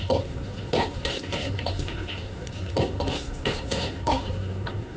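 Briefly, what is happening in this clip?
A stainless-steel spatula scrapes and knocks against a wok as deep-fried anchovies are stirred in hot oil, with a frying sizzle underneath.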